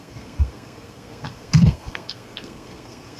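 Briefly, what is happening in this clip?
Freshly activated glue slime being worked by hand and with a plastic fork: faint, scattered sticky clicks and smacks as it is pulled and kneaded.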